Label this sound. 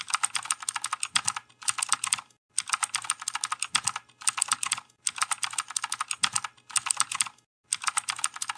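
keyboard typing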